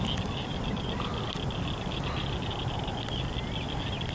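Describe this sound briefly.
A steady, high-pitched, pulsing chorus of calling animals over a low rumble, with a few faint clicks.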